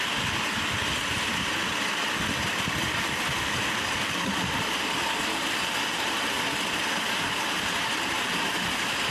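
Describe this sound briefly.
Steady running noise of a ride on a 5-inch gauge miniature steam train: the wheels rolling along the track, with wind buffeting the microphone.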